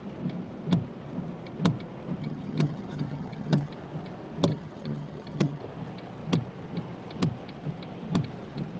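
Regular ticking inside a moving car's cabin, a sharp click about once a second with fainter clicks between, over the hiss of rain and tyres on a wet road.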